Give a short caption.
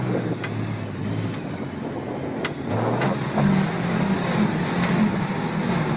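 Off-road vehicle engine running while driving across sand dunes, its pitch rising and falling with the throttle, under steady rushing noise with a few knocks and rattles.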